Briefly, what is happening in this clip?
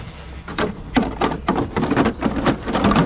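Irregular clicks and knocks of a Traxxas X-Maxx RC truck being handled, its plastic body shell fitted back onto the chassis and pressed down by hand.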